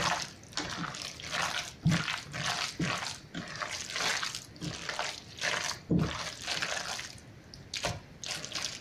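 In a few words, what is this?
kneading meat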